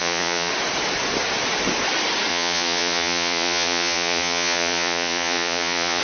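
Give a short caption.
Narmada River water rushing over rocks in rapids below Dhuandhar Falls.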